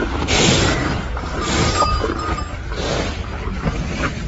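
Cattle pen sounds: tethered cows moving about, with a brief clink from a cow's neck bell and a few soft rustling swishes.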